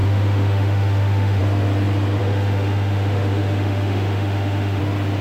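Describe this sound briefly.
Noritsu LS-600 film scanner running a scan.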